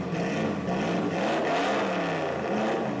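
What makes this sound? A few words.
car engine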